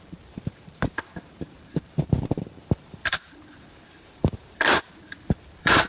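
A dog hunting flies at slatted window blinds: scattered light clicks and taps, with a few short, louder rattling bursts in the second half, the loudest about five and a half seconds in.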